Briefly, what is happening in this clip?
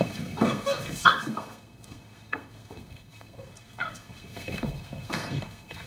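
Seven-week-old Portuguese Water Dog puppies at play.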